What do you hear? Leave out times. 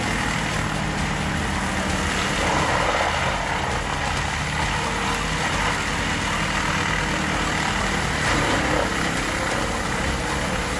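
Vermeer WC2500XL whole-tree chipper running under load as it is fed whole trees: a steady, dense engine and chipping noise.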